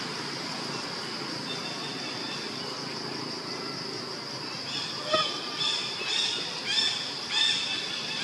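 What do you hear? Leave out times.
Steady high-pitched insect drone of a tropical woodland.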